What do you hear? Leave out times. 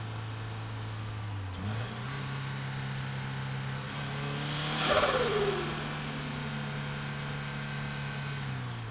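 Turbocharged Scion FR-S flat-four engine running at steady cruising revs, its pitch stepping up and down several times as the throttle changes.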